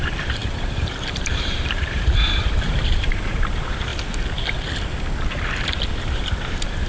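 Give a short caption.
Kayak paddle blades dipping into and pulling through the water with each stroke, giving repeated splashes and swishes over the hiss of the moving racing kayak.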